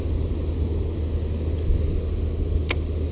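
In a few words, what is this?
wind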